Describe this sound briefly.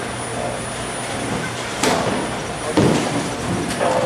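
Bowling alley ambience: a steady rumble of rolling balls and pinsetter machinery.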